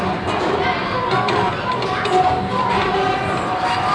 Møhlenpris, Bergen, Norwegen - Bergen - science center Vilvite, centrifugal wheel
Inside the Bergen science center at a handheld centrifugal wheel. The squeaky, singing sound of the turning wheel and moving stand platform inside the overall crowdy atmosphere.
international sound scapes - topographic field recordings and social ambiences
Bergen, Norway, 17 July 2012, ~16:00